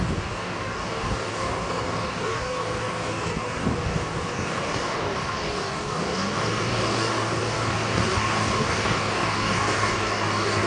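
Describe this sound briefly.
Heavy farm tractor engines running steadily while handling chopped maize silage.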